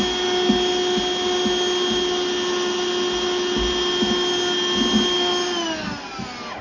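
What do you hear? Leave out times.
Gtech Multi handheld cordless vacuum running with a steady, high motor whine as it picks up loose model-railway ballast, with light rattles underneath.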